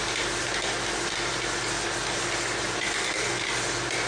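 Handheld whiteboard eraser rubbing marker off a whiteboard in short strokes, heard as faint scattered ticks and scrapes, more of them near the end, over a steady low hum.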